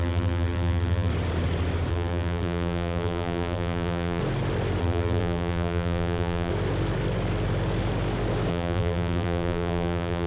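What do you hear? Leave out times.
Avro Lancaster's Rolls-Royce Merlin V12 engines running on the ground, a steady propeller drone with a rushing wash.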